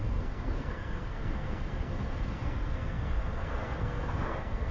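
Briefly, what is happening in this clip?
Honda CB125F's single-cylinder engine running steadily as the bike rides along, mixed with wind rushing over the microphone.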